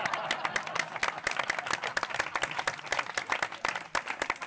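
Audience applauding: dense, irregular clapping from many hands, with crowd voices cheering at the start that fade within the first half second.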